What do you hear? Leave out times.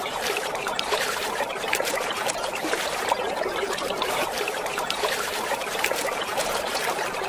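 Shallow water trickling and washing over wet sand at the shoreline: a steady, even fizzing wash with an occasional faint tap.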